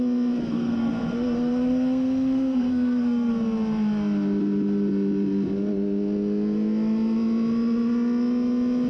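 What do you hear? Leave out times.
Sport motorcycle's engine from the rider's seat, pulling at steady mid revs with small rises and falls.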